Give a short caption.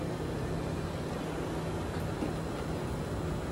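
Airport self bag-drop machine's conveyor running with a steady low hum as it carries a suitcase away.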